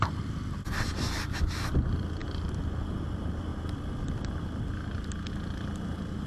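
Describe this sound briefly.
Small dirt bike's engine running steadily as it rides over a rough dirt trail.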